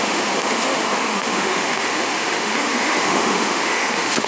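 Steady rush of low waves breaking on a sandy beach, with two sharp clicks about four seconds in.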